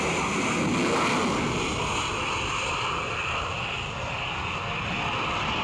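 F-22 Raptor's twin Pratt & Whitney F119 turbofans at full afterburner during a maximum-power takeoff, a loud steady jet noise as the fighter lifts off and climbs away. It peaks about a second in.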